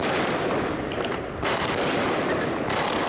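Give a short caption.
Comet Power Lord 30 mm fireworks battery firing its 19 shots.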